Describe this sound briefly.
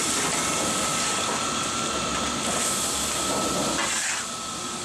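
Inclined belt conveyor and its drive running steadily while carrying chunks of waste wood, a constant high whine over an even mechanical rush.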